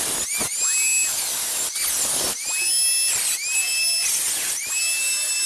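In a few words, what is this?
rotary tool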